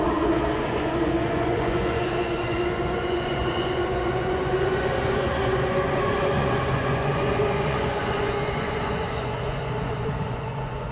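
JR E217 series electric train accelerating out of a station: its traction motors whine in several tones that rise slowly in pitch, over wheel and rail noise. The sound fades near the end as the last car pulls away.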